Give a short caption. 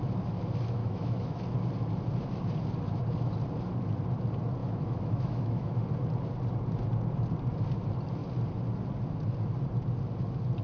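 Small hatchback car, a 12-year-old Ford Fiesta, driving along steadily, heard from inside the cabin: an even low drone of engine and road noise that does not change.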